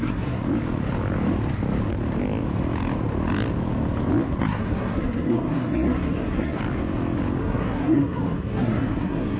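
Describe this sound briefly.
Dirt bike engine running hard under the rider, heard from a helmet camera, its note rising and falling with the throttle, mixed with wind rushing over the microphone.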